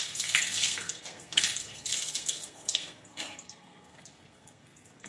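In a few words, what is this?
water splashing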